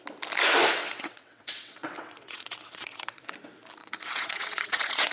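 Foil wrapper of a baseball card pack crinkling and tearing as it is opened by hand, in irregular crackly bursts. The loudest burst comes about half a second in, with denser crinkling again near the end.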